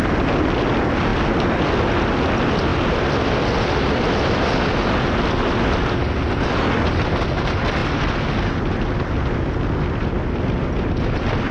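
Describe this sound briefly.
2003 Yamaha XT225's single-cylinder four-stroke engine running steadily under way, buried in loud, steady wind rush on the action-camera microphone.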